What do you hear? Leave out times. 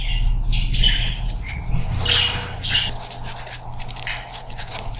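Kitchen food-preparation sounds: scattered knocks, clicks and crunchy rustles of ingredients and utensils being handled, over a steady low hum.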